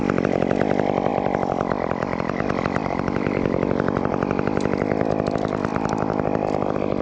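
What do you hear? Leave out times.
Chainsaw running continuously at high speed, its pitch sagging and recovering again and again as it works.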